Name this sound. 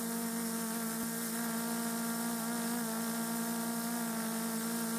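drone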